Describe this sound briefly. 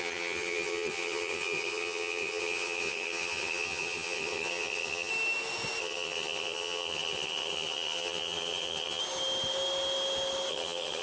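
Electric ducted fan of a FlyFly Mirage model jet on a motor test run, spooling up under slowly advanced throttle.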